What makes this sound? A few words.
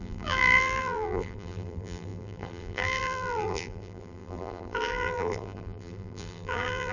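cat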